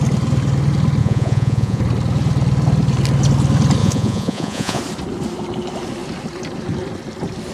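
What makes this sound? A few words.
boat motor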